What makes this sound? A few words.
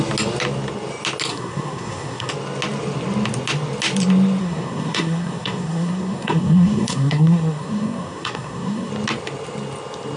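spoon on bowl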